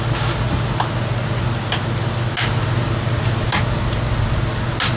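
Plastic snap-fit tabs of a Samsung RF511 laptop's bottom case clicking into place as hands press along its edges: five sharp clicks about a second apart, the loudest about two and a half seconds in.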